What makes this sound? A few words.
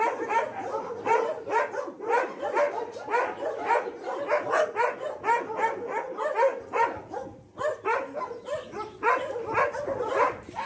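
dog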